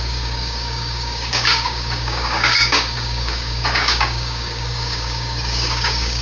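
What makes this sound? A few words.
hum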